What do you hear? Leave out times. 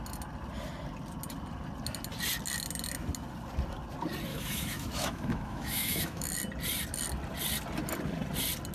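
Large saltwater spinning reel under heavy load from a hooked fish: its drag and gears buzz and rasp in short, irregular bursts as line is pulled off and wound back in.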